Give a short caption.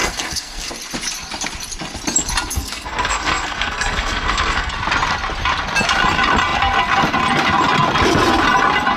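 Horse-drawn sickle-bar mower clattering and rattling as a team of draft horses pulls it, its steel wheels rolling over gravel.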